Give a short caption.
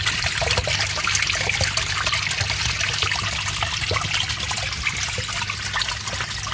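Turtle-tank filter outlet jetting into the water: a steady trickling splash.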